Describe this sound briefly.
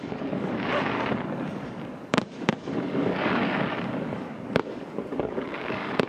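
Aerial fireworks shells bursting in a continuous display.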